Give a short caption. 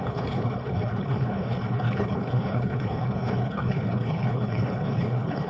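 Steady rush of wind and road noise on a bicycle-mounted camera while riding.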